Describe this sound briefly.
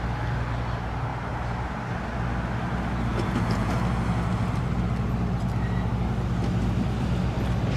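Steady road traffic noise with a low engine rumble underneath.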